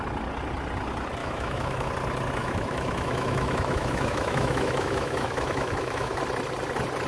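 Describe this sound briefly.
Caterpillar 3306 inline-six diesel engine of a Ford LT9513 concrete mixer truck idling steadily, with the hood open.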